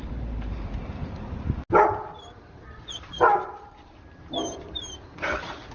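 Dog giving four short, high yelps and whines, the first two the loudest.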